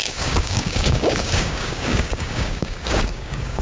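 Nylon strap of a Combat Application Tourniquet being pulled and fed through its securing clips on the upper arm: irregular rustling and scraping of webbing with a few sharp clicks.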